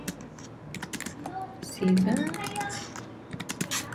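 Typing on a computer keyboard: quick, irregular keystrokes as a line of code is entered.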